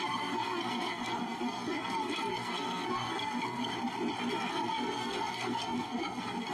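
Electric ice cream maker running steadily, its motor turning the paddle through a mix that is starting to freeze on the bowl walls, with faint scraping of a spatula inside the bowl.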